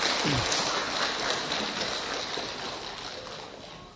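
An audience applauding, a dense patter of many hands clapping that fades away gradually over a few seconds.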